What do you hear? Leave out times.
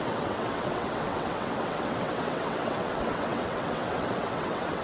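Fast mountain stream running over boulders in white-water rapids: a steady, full rushing noise.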